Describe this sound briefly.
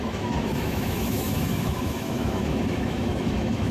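LHB coaches of the Tejas Rajdhani Express rolling past on the adjacent track at close range. It is a continuous rumble of steel wheels on rail with clickety-clack over the rail joints.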